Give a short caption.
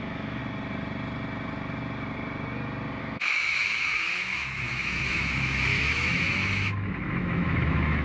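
Compressed air from a blow gun spinning a fidget spinner up: a loud air hiss with the spinner's whine rising in pitch.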